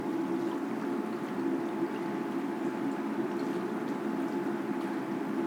Ein leichtes leises Brummen - heima®t geislingen rohrach ende des wegs
Schon oft hier gestanden, am Ende des Wegs, denn die eigentliche Weiterführung ist einfach nicht mehr existent. Dafür wird man hier immer mit einem leichten leisen Brummen belohnt, welches der Teil der Rohrach hervorruft, welcher sich unter der Mühle hindurch schlängelt.
Ein kleiner Beitrag zum World Listening Day 2014 #WLD2014 #heima®t
heima®t - eine klangreise durch das stauferland, helfensteiner land und die region alb-donau